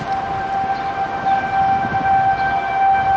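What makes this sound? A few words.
warning siren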